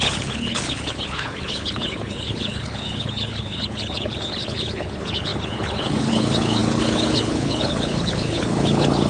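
A brood of ducklings peeping constantly in rapid, high little calls. A low droning hum comes in about five and a half seconds in and becomes the loudest sound.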